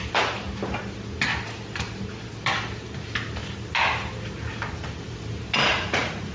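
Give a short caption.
Utensils clinking and knocking against dishes, about eight separate knocks at uneven intervals, as toppings like crema and avocado are served onto plates.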